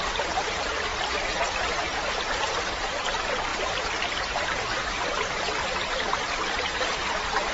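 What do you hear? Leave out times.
A stream flowing steadily, an even rush of water with many small trickling splashes.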